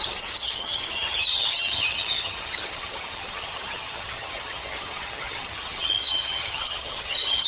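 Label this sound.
bird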